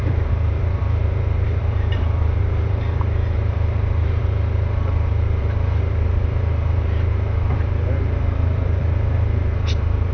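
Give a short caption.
A steady low hum under a constant hiss, unchanging throughout.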